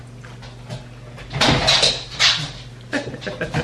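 A bernedoodle dog making excited noises at the offer of a walk: a run of short, loud, rough sounds about halfway through, then a few softer ones near the end.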